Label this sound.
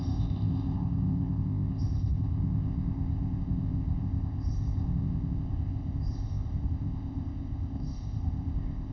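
magpie-robin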